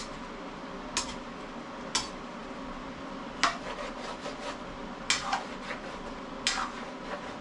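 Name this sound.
stirring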